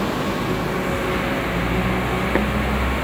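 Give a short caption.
A few sharp clicks from pushbuttons on a homemade torch height controller panel over a steady machine hum.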